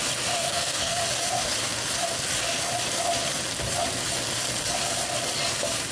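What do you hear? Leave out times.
Diced onion, red pepper, garlic, ginger and shrimp paste sizzling in hot oil in a frying pan as they are stirred.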